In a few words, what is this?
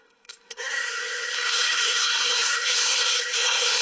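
lathe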